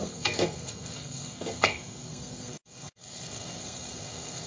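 Onion-tomato masala with ginger-garlic paste sizzling in oil in a steel pot, fried until the paste loses its raw smell. A wooden spatula scrapes through it three times in the first two seconds, and the sound drops out twice, briefly, near the middle.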